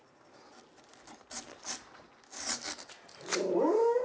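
Bench chisel paring waste out of a saw-cut housing in plywood, a few short scraping cuts. Near the end a louder drawn-out pitched sound comes in, rising and then falling.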